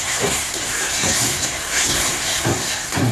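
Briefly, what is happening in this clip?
Onion-tomato masala paste sizzling in a metal kadhai, just splashed with a little water, while a metal spatula scrapes and stirs it in irregular strokes.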